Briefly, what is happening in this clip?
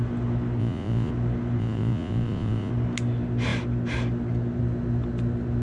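Steady low electrical hum, like a fan or appliance, broken by a few sharp clicks and by two pairs of short breathy puffs of noise.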